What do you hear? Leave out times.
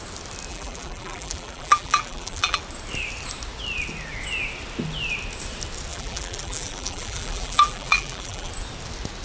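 Whole duck sizzling on a charcoal grill.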